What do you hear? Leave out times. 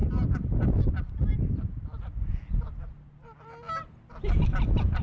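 Canada geese honking repeatedly in short, loud calls, over a low rumble.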